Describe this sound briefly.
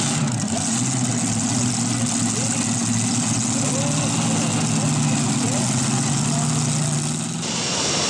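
Multi-engine modified pulling tractor, its supercharged V8s run hard as it pulls down the track.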